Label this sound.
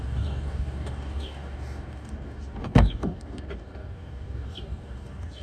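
car door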